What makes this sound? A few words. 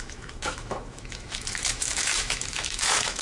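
foil card pack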